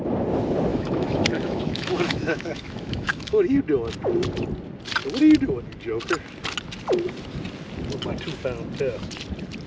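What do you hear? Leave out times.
Steady wind on the microphone.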